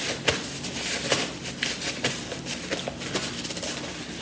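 Paper napkin crinkling and rustling as greasy fingers are wiped with it: a faint run of soft, irregular crackles.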